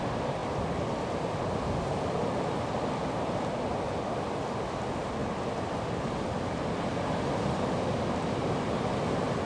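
Choppy surf breaking along a beach: a steady, unbroken rush of water.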